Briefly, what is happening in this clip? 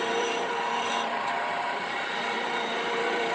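Electric wood lathe running with a steady motor hum while a hand turning tool cuts a spinning teak table leg: scraping, rasping cuts come and go in passes.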